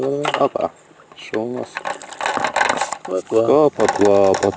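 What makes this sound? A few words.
fishing reel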